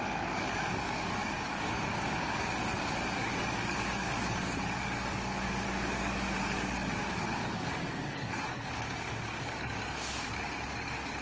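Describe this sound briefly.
Freightliner FLD dump truck's Cummins ISC 8.3-litre inline-six turbo diesel running.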